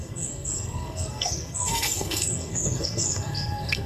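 Wild birds chirping, a series of short high whistled calls, with a few sharp clicks among them.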